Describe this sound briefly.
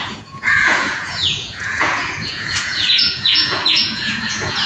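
Munias chirping in quick series of short, high, downward-sliding notes, with crows cawing at times.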